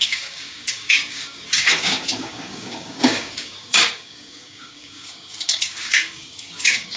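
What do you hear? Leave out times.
Eggs being tapped and cracked on the rim of a stainless steel mixing bowl: a series of sharp knocks and clinks, with handling noise between them.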